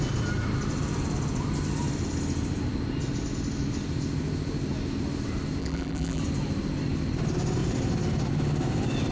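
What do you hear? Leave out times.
Outdoor background noise.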